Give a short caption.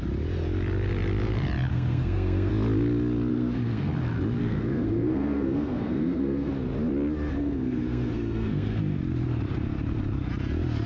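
KTM 450 SX-F four-stroke single-cylinder motocross engine heard from on the bike, revving up and falling back again and again as the rider works the throttle and gears around the track.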